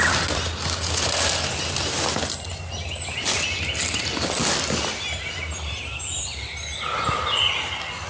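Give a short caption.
Songbirds singing and chirping in spring woods.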